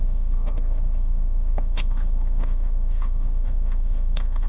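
Chewing meatball soup, with scattered light clicks of a metal spoon against a bowl, over a steady low hum.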